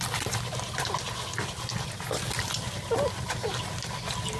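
Newborn Jack Russell puppies giving a few faint, short squeaks over many soft clicks and rustles as the mother dog licks and nuzzles them after whelping.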